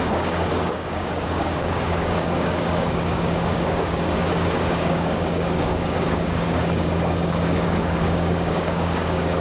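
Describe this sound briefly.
Steady low machinery hum of the helicopter destroyer JS Izumo passing close by, under a constant hiss of wind and water.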